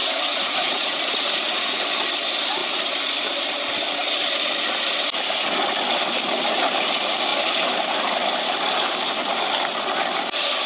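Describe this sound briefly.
Steady engine and wind noise from a motorcycle riding at a steady pace, heard from on board.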